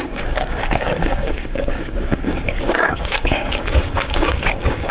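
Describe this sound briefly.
Crispy breaded fried chicken pieces being bitten and chewed, close-miked, with dense crunching of the coating throughout.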